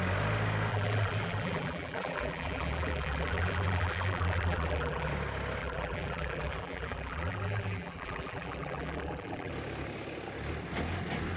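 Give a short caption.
John Deere 2640 tractor's 4.5-litre four-cylinder diesel engine running.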